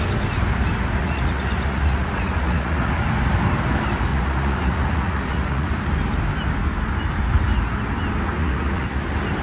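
Outdoor ambience: a steady low noise with faint, short, high bird chirps scattered through it.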